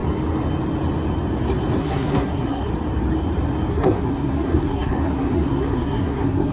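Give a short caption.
Flatbed tow truck's engine running steadily.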